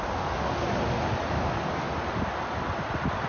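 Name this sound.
car door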